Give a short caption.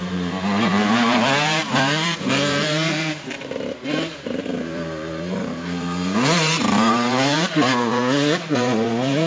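Dirt bike engines revving up and down as the bikes ride laps of a muddy track, pitch rising and falling as they accelerate and ease off through the turns.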